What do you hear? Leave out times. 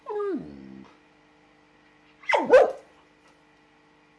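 Samoyed dog, worked up at a lizard, gives two short vocal outbursts.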